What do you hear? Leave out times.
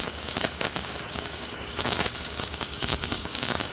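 Parts cleaner running, a steady hiss with a fine crackle and no pauses, as it cleans the reel's dirty parts.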